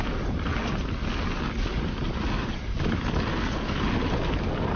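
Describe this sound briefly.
Mountain bike riding fast downhill: wind buffeting the camera microphone in a steady low rumble, over a constant clatter of tyres on dirt and rock and the bike's frame and chain rattling, with many sharp knocks from bumps.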